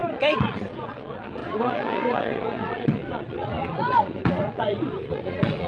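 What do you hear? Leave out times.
Crowd of spectators talking and calling out, with several sharp smacks of the ball being struck during a rally.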